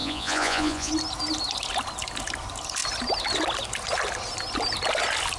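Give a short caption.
Irregular water splashes and trickling as a person wades in a shallow pond and dips, fills and pours a plastic bucket.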